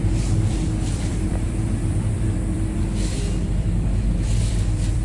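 Steady outdoor traffic hum with a low engine drone, broken by several short bursts of hiss.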